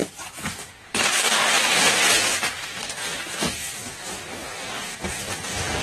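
A cardboard shipping box being slid across a table and plastic packaging inside it being handled: a burst of scraping and rustling starts suddenly about half a second in, then softer crinkling with small knocks.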